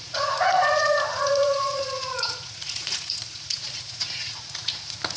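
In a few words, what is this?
rooster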